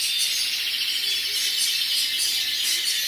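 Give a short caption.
Many domestic canaries singing together: a dense, steady chorus of high, rapid trills.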